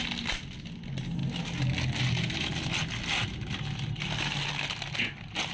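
A thin plastic parts bag crinkling and crackling as it is cut open with a utility knife and a new ignition coil is pulled out of it, with a sharp click a little under half a second in.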